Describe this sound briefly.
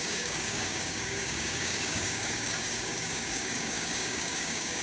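Horizontal band sawmill running, its blade cutting lengthwise through a mahogany log: a steady, hissing mechanical whine that holds even throughout.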